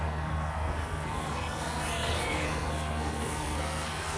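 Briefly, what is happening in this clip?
Walkera F210 racing quadcopter flying overhead, its propellers buzzing steadily.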